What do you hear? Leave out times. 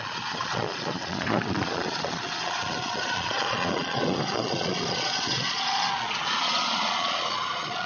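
Sonalika 745 DI tractor's diesel engine running under load as it pulls a trolley full of mud away through soft ground.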